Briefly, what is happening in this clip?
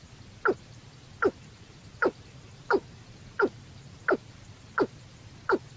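Recorded watercock (cúm núm) lure call.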